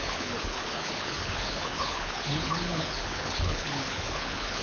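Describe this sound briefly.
A steady, even hiss of water.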